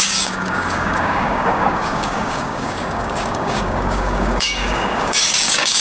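Bread frying with a steady sizzle on a hot oiled flat-top steel griddle, with a metal spatula clanking and scraping against the steel: a couple of strikes right at the start, one more past the middle, and a quick cluster of strikes near the end.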